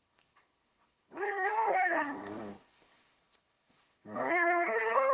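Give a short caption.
Rough collie puppy moaning.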